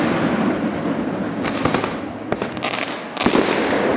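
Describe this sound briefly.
Aerial display fireworks going off: a few separate shell bursts.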